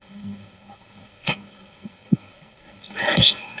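A few sharp single computer mouse clicks over near silence, one about one and a half seconds in, another just after two seconds and a pair near the end, with a short rustle between them: the clicks of closing a screen share.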